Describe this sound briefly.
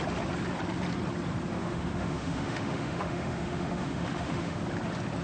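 A boat engine running with a steady low drone, over wind and water noise.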